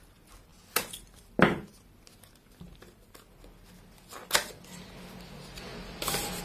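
Craft knife slitting the seal on a small cardboard box, heard as a few sharp clicks, then a rough sliding rustle of cardboard that grows louder near the end as the box is opened.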